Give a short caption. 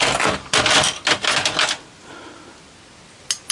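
Small vintage sewing machine parts clinking and clattering as they are handled and set down.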